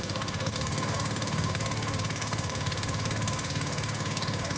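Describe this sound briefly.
A fishing boat's engine running steadily and loudly.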